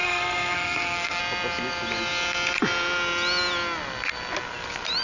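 Model aircraft engine buzzing steadily in flight, dropping in pitch about four seconds in. A few sharp clicks and a couple of short chirps are also heard.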